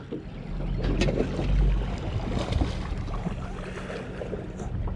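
Low, steady hum of an electric trolling motor on an aluminum bass boat, with wind on the microphone, a brief low rumble about one and a half seconds in and a few faint ticks.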